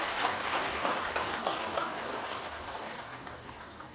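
Audience applause, a patter of many hand claps thinning out and fading away.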